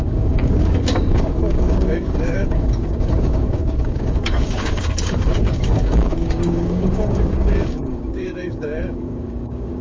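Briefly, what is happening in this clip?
Rally car engine heard from inside the cabin, pulling through the gears on tarmac.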